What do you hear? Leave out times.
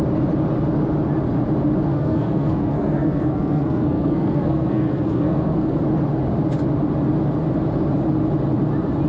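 Steady low drone of a jet airliner in flight, heard inside the cabin beside the wing-mounted turbofan engine: engine and airflow noise, even throughout, with a couple of faint ticks.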